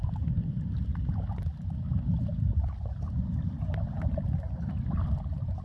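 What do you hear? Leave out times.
Muffled underwater water rumble and gurgling, picked up by a camera held beneath the surface while snorkeling.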